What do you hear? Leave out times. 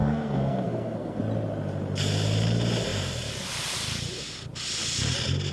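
Off-road jeep's engine revving up and easing off repeatedly as it crawls over dirt mounds.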